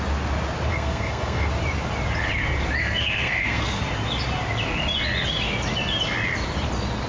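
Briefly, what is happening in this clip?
Small birds chirping in short clusters of quick high notes, on and off, over a steady low background rumble.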